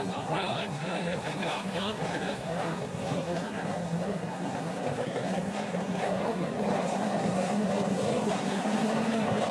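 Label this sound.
race car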